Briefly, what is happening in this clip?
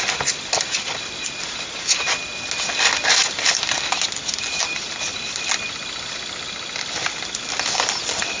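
Paper being handled: sheets and journal pages rustling and shifting.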